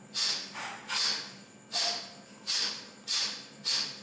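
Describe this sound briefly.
Kapalabhati breathing: a man's sharp exhalations pushed out through the nose, each with a sudden start and a quick fade.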